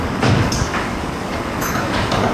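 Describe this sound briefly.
A handful of irregular sharp knocks and bangs, about five.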